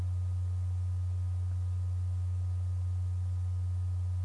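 Steady low electrical hum, one unchanging tone with nothing else standing out over it.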